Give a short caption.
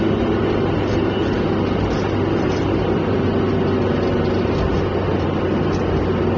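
Car engine and tyre-road noise heard from inside the cabin while driving at a steady speed, a continuous low hum.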